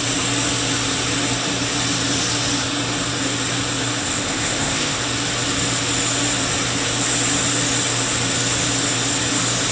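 Steady hiss with a faint low hum under it; the highest part of the hiss drops a little about two and a half seconds in.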